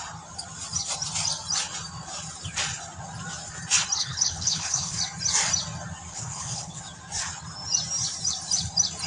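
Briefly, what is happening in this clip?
Dry, powdery red dirt crushed and crumbled by hand, pouring and trickling back onto a dirt heap with soft gritty crunching. Birds chirp in the background in several quick runs of high notes.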